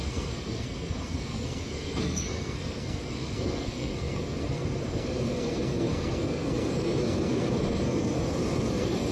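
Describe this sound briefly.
Long rake of bogie stone hopper wagons of a freight train rolling past close by at steady speed: a continuous low rumble of wheels on rail, with faint wheel squeals now and then.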